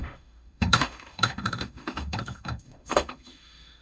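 PVC pipe fittings being handled and set down on a workbench: a string of separate plastic knocks and clatters, the loudest right at the start and another strong one about three seconds in.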